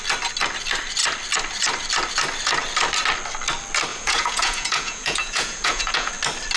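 Slater's hammer chopping the edge of a roofing slate held across an iron slater's stake: quick, even cracking strikes, about four a second.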